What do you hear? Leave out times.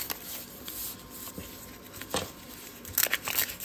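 Printer paper being torn away from the stitched seam lines on the back of a foundation-pieced quilt block: a string of short, irregular rips and crinkles with brief pauses between. The paper gives along the needle-perforated stitching like perforated paper.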